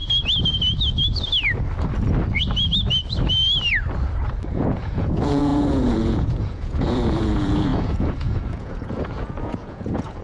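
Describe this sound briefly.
A cattle drover whistling and yelling to push cows along.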